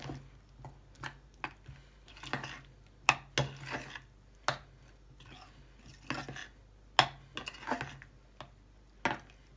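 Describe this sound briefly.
Metal spoon stirring a thick sour-cream and mayonnaise sauce in a small bowl, with irregular sharp clinks against the bowl.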